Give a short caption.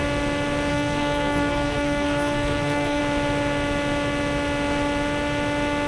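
Motor and propeller of a radio-controlled model airplane heard from a camera on board.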